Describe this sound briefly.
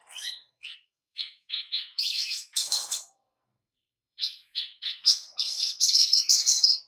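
Male olive-backed sunbird singing.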